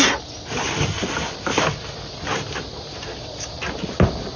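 Brief swishing, rustling sounds of handling and wiping, several in a row. Near the end come two sharp knocks; the first is the loudest, and the second, weaker, follows about half a second later.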